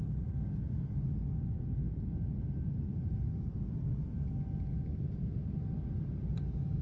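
Airliner cabin noise: a steady low rumble with a faint steady hum over it. A single sharp click comes about two-thirds of the way through as the seatback tray table is let down.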